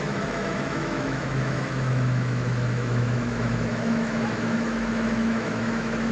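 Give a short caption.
A few light clicks of the lid being pressed onto a countertop blender.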